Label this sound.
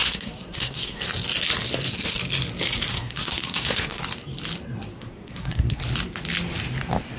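crinkle toy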